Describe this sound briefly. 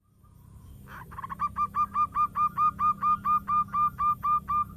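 Zebra dove (perkutut) cooing: an opening note.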